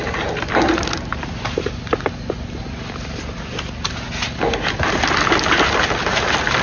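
Potting soil pouring from a tipped plastic nursery pot into a plastic pot: a grainy hiss, short at the start and longer through the second half, with a few light knocks of the plastic pots in between.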